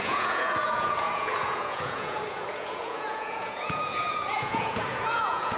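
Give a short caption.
Basketballs bouncing on a hardwood gym floor, with many indistinct voices of players and onlookers echoing in the gym throughout.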